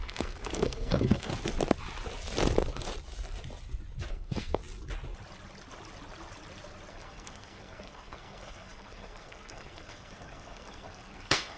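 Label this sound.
footsteps, stream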